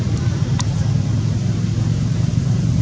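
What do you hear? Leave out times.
Steady low engine rumble.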